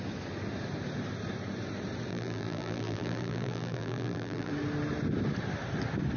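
Wind rumbling on the microphone outdoors, with a faint steady hum in the middle and two gusts buffeting the microphone near the end.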